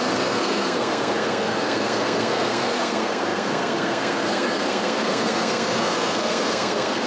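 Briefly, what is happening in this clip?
MAN truck running on a roller test stand: a loud, steady mechanical rush with whining tones.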